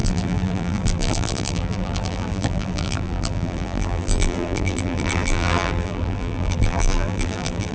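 Hand tools clicking and clinking against metal fittings under a truck's dashboard by the pedals, in scattered clusters of sharp ticks, over a low steady hum.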